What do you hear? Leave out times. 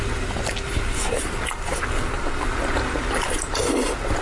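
Close-miked eating sounds: wet chewing and lip-smacking on spicy braised pork knuckle, with squelching, sticky crackles as plastic-gloved hands pull the sauce-covered meat and skin apart.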